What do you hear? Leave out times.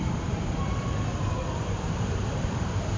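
Water park ambience.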